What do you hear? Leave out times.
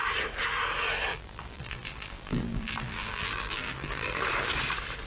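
Cardstock being glued and folded by hand.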